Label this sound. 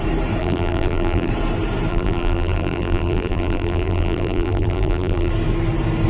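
tractor engine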